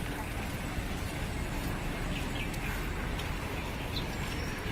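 Outdoor street ambience recorded while walking, dominated by low wind rumble on the microphone, with a few faint short bird chirps.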